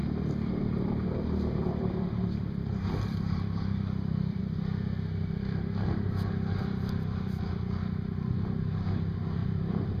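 Can-Am ATV engine running steadily as the quad wades through deep pond water, with a brief surge of louder revs near the end.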